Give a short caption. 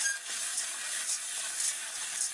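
Shredded cabbage, capsicum and paneer stir-frying in a hot wok: a steady sizzle.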